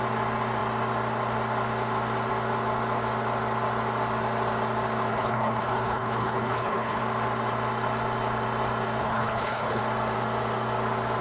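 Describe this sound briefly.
Bridgeport vertical milling machine running steadily, a constant motor and spindle hum.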